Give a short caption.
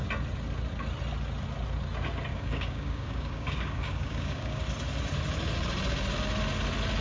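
Diesel engine of a 5-ton dump truck running steadily while its hydraulic hoist tips the bed up to dump a load of soil.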